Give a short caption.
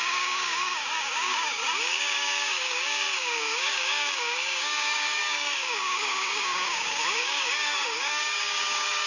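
Husqvarna 120i battery-powered chainsaw cutting into a tree trunk: a steady electric motor whine that sags in pitch as the chain bites into the wood and rises again as it eases off.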